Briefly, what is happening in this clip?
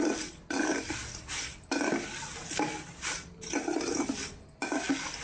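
A metal spoon stirring crisp fried curry leaves in a stainless steel bowl to coat them with turmeric and salt.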